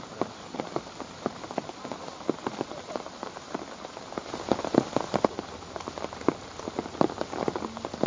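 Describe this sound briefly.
Steady rain falling, with many irregular raindrops ticking close by on a hard surface.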